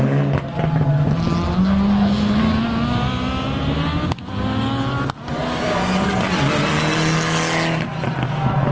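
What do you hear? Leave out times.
Rally cars racing through a circuit stage one after another, their engines revving hard and dropping back through gear changes as they brake and accelerate through the corners, with some tyre squeal.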